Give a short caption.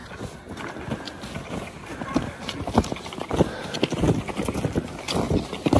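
Footsteps of several hikers crunching on packed snow, with the clicks of trekking poles, an irregular run of steps that grows louder as the walkers come closer.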